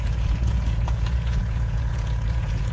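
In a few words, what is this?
water splashing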